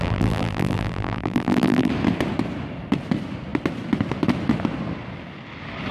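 Aerial firework shells bursting in quick succession: a dense rumble of booms packed with many sharp cracks, thinning out and fading about five seconds in.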